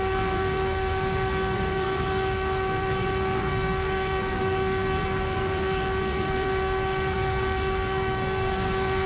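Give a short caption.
Steady whine of the Mini Drak flying wing's electric motor and pusher propeller at a constant cruise throttle, heard from the onboard camera. The whine holds one unchanging pitch with a stack of overtones, over a low rush of air.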